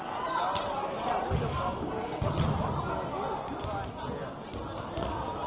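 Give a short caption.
Indoor volleyball play: repeated sharp knocks of the ball being hit and bouncing on the court, over players' and spectators' voices echoing in a large hall.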